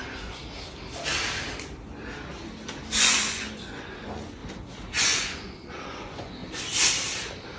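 A man breathing out hard in short exhalations, five times at about two-second intervals, in time with the reps of tricep dips.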